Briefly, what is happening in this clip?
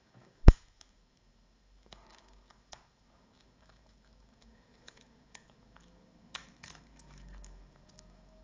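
Scattered small clicks, crackles and scrapes of shattered iPhone 13 back glass being pried off bit by bit.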